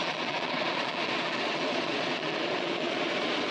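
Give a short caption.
Airbus A321 airliner's jet engines running at taxi power as it rolls past, a steady rushing whine.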